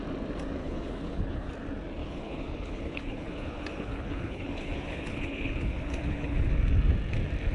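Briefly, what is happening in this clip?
Wind buffeting an uncovered camera microphone during a bicycle ride.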